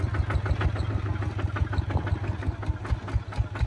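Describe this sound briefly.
Kubota two-wheel walking tractor's single-cylinder diesel engine running with a rapid, even chugging beat while pulling a trailer.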